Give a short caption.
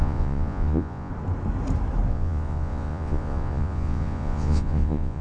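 Car driving along a road, heard from inside the cabin: a steady, deep rumble of road and wind noise, with a couple of faint ticks.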